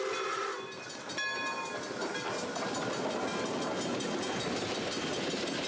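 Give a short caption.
Pere Marquette 1225 steam locomotive's chime whistle blowing a series of long blasts with one short blast between them, the pattern sounded for a road crossing.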